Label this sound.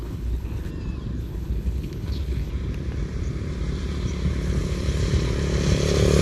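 engine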